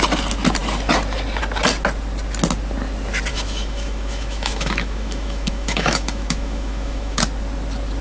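Hands handling a cardboard box and plastic case layers: irregular clicks, taps and scrapes, thicker in the first three seconds and again around six to seven seconds in.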